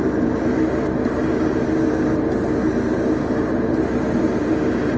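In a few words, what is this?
airbrush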